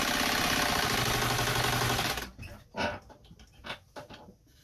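Lincoln class 15 sewing machine running under its electric motor, the needle stitching rapidly through fabric in an even, fast rhythm that stops abruptly about two and a half seconds in. A few light clicks and knocks follow.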